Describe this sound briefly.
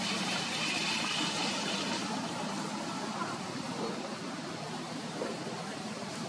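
Steady outdoor background noise.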